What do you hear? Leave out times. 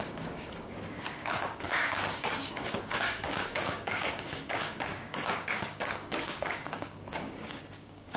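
A deck of oracle cards shuffled by hand: a soft, quick patter of cards slipping and slapping against each other.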